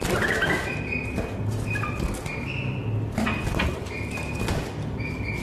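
Young white-eared bulbuls in a cage giving short, level chirping calls, mixed with sharp knocks and wing flutters as the birds hop and flap about the perches and bars.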